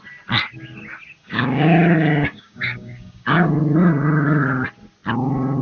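Small white terrier growling in long rumbling growls, each about a second, four in a row with short pauses between them: the dog's warning growls as it squares off against a hooded cobra. A brief click about half a second in.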